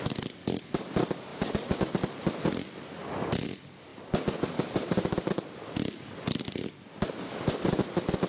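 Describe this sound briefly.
Fireworks being fired at close range.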